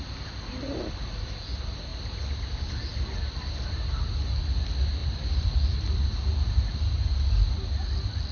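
Steady, high-pitched chorus of insects buzzing outdoors, with a low rumble on the microphone that grows louder in the second half.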